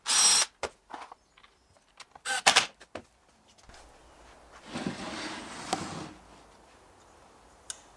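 Handheld power drill running in short bursts against a plywood box: two loud bursts of about half a second, then a longer, quieter run of about a second.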